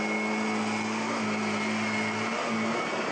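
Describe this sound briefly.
Kirby Avalir 2 (G10D) upright vacuum cleaner running on carpet: a steady motor-and-fan drone with a thin high whine over it, its pitch dipping slightly now and then as it is pushed across the pile.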